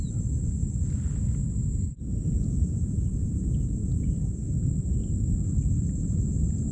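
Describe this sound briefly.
Outdoor ambience over a marshy pond.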